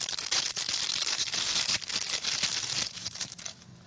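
Foil trading-card pack wrapper crinkling and tearing as it is ripped open, a dense crackle that stops near the end.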